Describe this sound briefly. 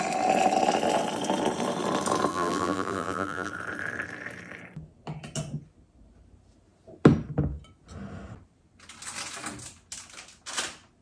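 Hot water from an electric kettle poured into a barley-tea bottle.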